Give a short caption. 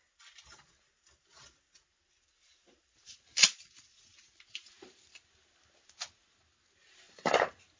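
Wood fire being lit in a brick stove's firebox: scattered small crackles and ticks from the kindling.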